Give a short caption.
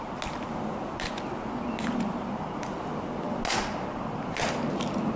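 Sharp, uneven clicks of ceremonial guards' metal-tapped dress shoes, heels striking and snapping together on stone pavement as they turn and march.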